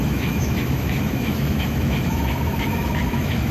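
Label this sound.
bird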